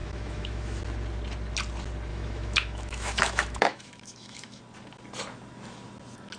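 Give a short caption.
A person eating.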